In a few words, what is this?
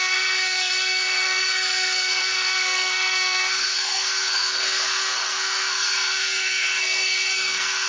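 die grinder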